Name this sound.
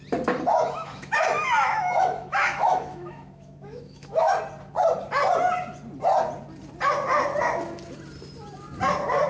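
dog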